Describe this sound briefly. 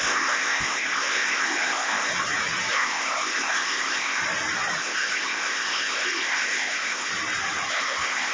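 A steady rushing hiss.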